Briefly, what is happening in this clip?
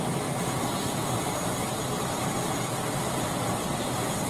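Wings Air ATR 72 turboprop's engine running steadily while the aircraft stands at the gate: a continuous rumble and whine with steady high tones, no change in pitch or level.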